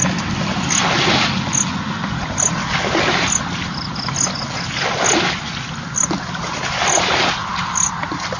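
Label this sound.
water splashing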